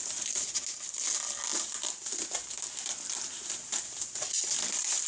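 Clear plastic wrap crinkling and crackling as it is pulled and torn off a plastic tray of button mushrooms, in a quick irregular run of crackles.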